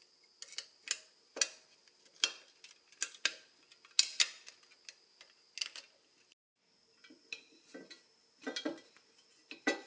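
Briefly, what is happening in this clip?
Irregular clicks, taps and light knocks of small powder-coated pressed-steel toy parts and a steel C-clamp being handled and fitted together on a wooden bench, over a faint steady hum.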